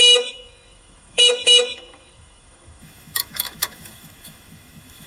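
Electric car horn sounding three short beeps: one about a third of half a second in, then two quick ones in a row around a second and a half later. Light clicks and rattles of hands working follow near the end.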